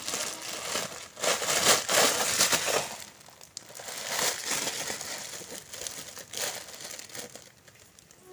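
Thin clear plastic bottle crinkling as a cat bites and paws at it, in irregular bursts that fade near the end.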